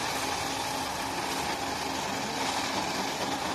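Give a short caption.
Schwing Stetter SLM 4300 self-loading concrete mixer's diesel engine running steadily with a constant hum, while its hydraulic loading bucket is held raised over the drum.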